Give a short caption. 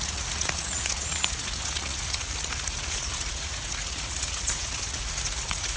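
Ice-glazed tree branches crackling as the ice melts: scattered light ticks and patters of falling ice and drips.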